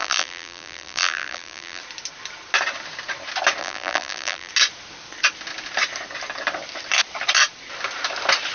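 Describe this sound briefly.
Small steel hook and pick tools clicking and scraping against a lawnmower wheel and being set down on a tabletop.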